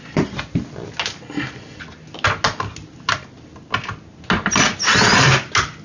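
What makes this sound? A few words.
power drill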